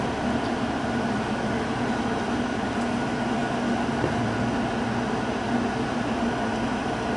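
Steady mechanical hum of room background noise with a faint low drone, and a single faint click about halfway through.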